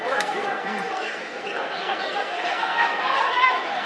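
Several voices calling out and chattering at once around a football pitch during play, none clearly worded, with a couple of sharp knocks, near the start and about a second in.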